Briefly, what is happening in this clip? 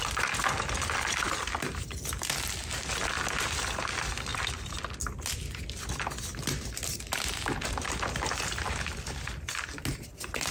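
Soft blocks of gym chalk crushed by hand in a bowl.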